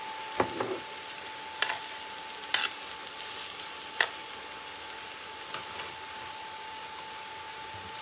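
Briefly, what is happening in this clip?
Mixed vegetables sizzling in a coated skillet while a metal spoon stirs them.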